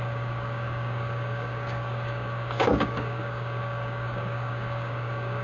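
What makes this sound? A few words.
hum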